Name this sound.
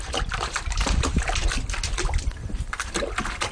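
water splashing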